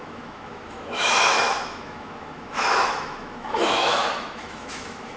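A weightlifter breathing hard during a set of behind-the-neck barbell overhead presses: three forceful breaths about a second apart, the first the longest.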